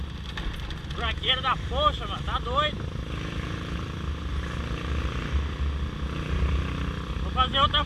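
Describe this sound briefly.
Motorcycle engine running underway with wind rumble on the microphone.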